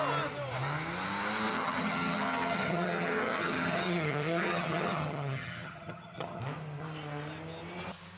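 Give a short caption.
Rally car engines, a Lada saloon among them, revving hard up and down through gear changes as the cars drive past, with abrupt breaks between passes.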